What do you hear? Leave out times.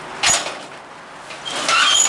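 Metal wire racks of boxed school lunches rattling and knocking as they are moved about on a delivery truck's bed, with scattered sharp clatters and a few longer noisy stretches.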